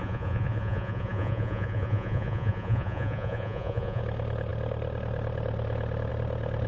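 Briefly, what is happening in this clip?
Perkins 404D-22T turbocharged four-cylinder diesel in a Geminiani silent power pack, running steadily with a strong hum.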